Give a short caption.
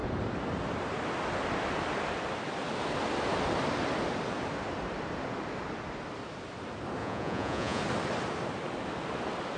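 Ocean surf.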